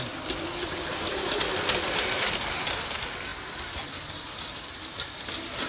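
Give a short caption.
Battery-powered plastic toy trains running along plastic track, a continuous clicking, rattling clatter of motor gears and wheels on the rails.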